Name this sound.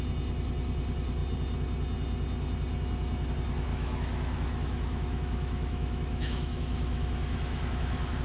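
bus engine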